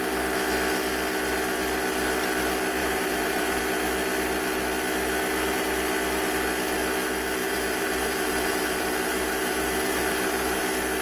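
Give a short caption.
Air compressor for a pneumatic nail gun running continuously with a steady drone and a fast even pulsing underneath, the sound of it filling its tank.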